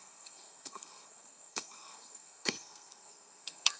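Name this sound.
spade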